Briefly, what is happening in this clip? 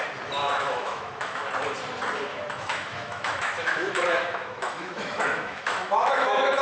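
Table tennis rallies: the ball clicking rapidly back and forth off the paddles and a Joola table, with short breaks between points.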